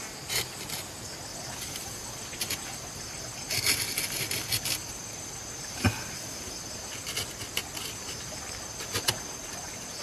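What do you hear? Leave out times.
Steady high-pitched insect chorus, crickets trilling.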